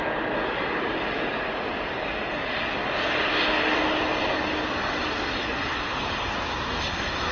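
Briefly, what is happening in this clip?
Embraer 195LR jet airliner landing, its two General Electric CF34-10E turbofans running with a steady whine through the approach and touchdown.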